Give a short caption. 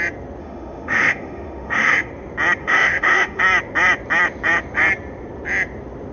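Live hen decoy duck, a domestic mallard type, quacking in a calling series: a few single quacks.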